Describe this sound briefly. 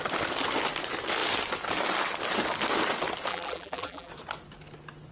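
Sheets of packing paper rustling and crinkling as ceramic plates are wrapped, with now and then a plate clinking against another.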